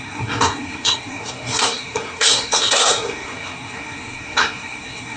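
About six short, crisp clicks and crackles of kitchen handling, the loudest cluster about two and a half seconds in.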